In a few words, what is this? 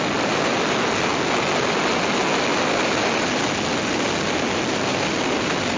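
airplane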